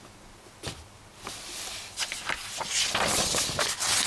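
Sheets of paper being lifted and turned over, a rustling that grows louder with crisp crackles toward the end. One small click comes before it, about a second in.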